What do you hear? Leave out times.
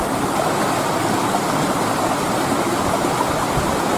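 Steady rushing of wind, with wind noise on the microphone.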